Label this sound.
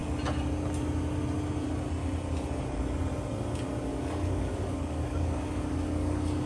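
reciprocating saw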